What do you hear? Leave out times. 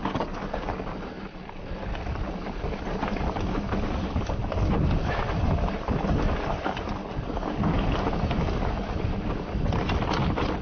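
Polygon Siskiu T8 full-suspension mountain bike riding fast down a steep, rocky dirt trail: tyres grinding over loose gravel and rocks, with a constant rattle and rapid knocks from the bike jolting over them.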